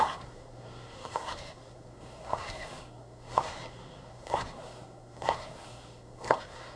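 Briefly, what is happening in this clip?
Chef's knife dicing cooked fajita steak on a wooden cutting board.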